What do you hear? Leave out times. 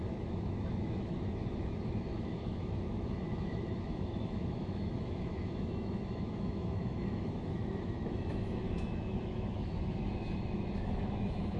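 Queensland Rail New Generation Rollingstock electric multiple unit heard from inside a passenger car while running at speed: a steady rumble of wheels on rails and running noise, with a few faint steady tones above it.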